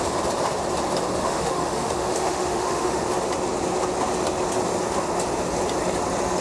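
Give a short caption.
Kubota DC-93 combine harvester running at work close by: a steady, dense mechanical clatter from its diesel engine and its threshing and cutting parts.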